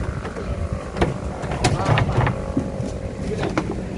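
A large wooden shelf cabinet being tilted and shifted by hand, with several sharp knocks of wood at intervals of about half a second to a second between one and two and a half seconds in.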